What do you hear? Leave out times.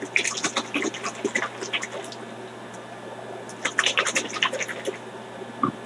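Liquid sloshing and rattling in a small capped plastic bottle shaken by hand to mix the solution, in two bouts of quick rattling.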